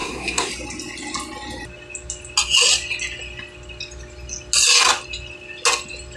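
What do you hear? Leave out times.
Sweet potato sticks frying in oil in a pan: a steady high sizzle with about eight sharper bursts of sizzling and pan noise as they are stirred.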